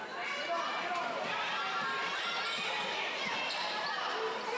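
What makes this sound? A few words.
basketball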